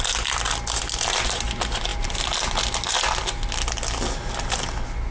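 Shiny foil wrapper of a 1986 Sportflics baseball card pack being torn open and crinkled by hand: a dense run of crackles with louder tears about a second in and around three seconds in, dying down near the end.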